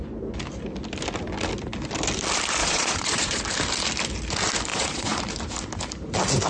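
Paper crinkling and rustling as it is folded and pressed tightly around a sandwich. The sound is loudest from about two to four seconds in, with a further burst of crackles near the end.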